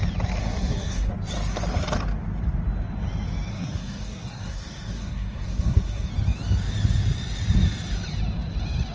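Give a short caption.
Small electric motor and gears of a 1:18 scale RC crawler whining, rising and falling in pitch as it is driven, over a steady low rumble.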